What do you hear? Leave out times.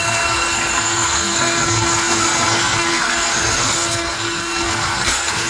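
CNC router spindle at 18,000 rpm driving a single-flute upcut spiral bit through 3/8-inch cast acrylic: a steady machine whine over the hiss of cutting.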